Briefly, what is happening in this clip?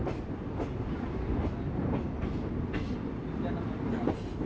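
Moving Indian Railways passenger coach running on the track: a steady rumble with irregular sharp clicks and clatter of the wheels over rail joints.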